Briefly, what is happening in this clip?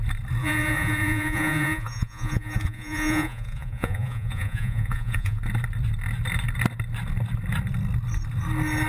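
Mountain bike descending a rough trail: continuous wind buffeting and ride rumble.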